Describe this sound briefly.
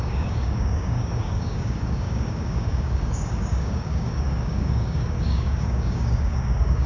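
Insects trilling in a steady high buzz.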